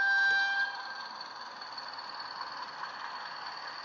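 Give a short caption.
Sound decoders in Bachmann OO gauge Class 20 diesel models, playing Coastal DCC's Class 20 sound file through small onboard speakers.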